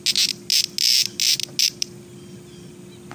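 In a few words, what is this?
cicada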